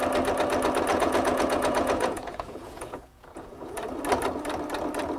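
Domestic electric sewing machine edge-stitching a hem in knit fabric, running with a fast, even stitch rhythm. It stops a little under two and a half seconds in, and softer, uneven machine sounds follow.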